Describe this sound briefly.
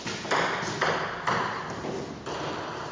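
Table tennis rallies: the ball clicking back and forth off the bats and the table in quick succession, in two or three runs separated by short lulls.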